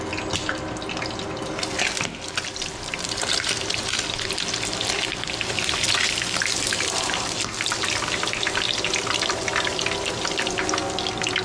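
Milkfish frying in hot oil in a pan: continuous fine crackling and sizzling, busiest around the middle when the lid is off and the fish is turned with tongs. A single sharp click about one and a half seconds in.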